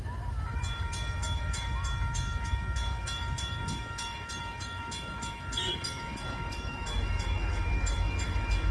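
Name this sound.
crossing bell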